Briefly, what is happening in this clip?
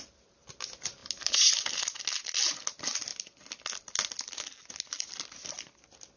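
Foil wrapper of a Pokémon Phantom Forces booster pack crinkling and tearing as it is opened by hand.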